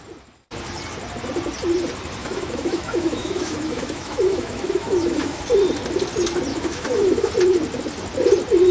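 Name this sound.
pigeon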